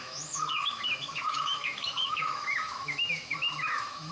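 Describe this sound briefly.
Birds chirping, many short calls overlapping, over a steady high thin tone.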